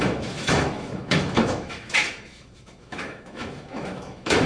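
Metal drum of a Maytag dryer knocking and scraping as it is set back onto its rollers in the cabinet: a string of irregular bumps and rubs, the loudest at the start and just before the end.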